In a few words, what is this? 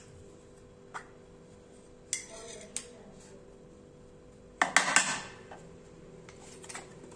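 kulfi mould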